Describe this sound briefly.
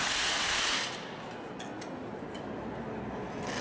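Many hand-held wooden matracas (ratchet rattles) played together by procession members.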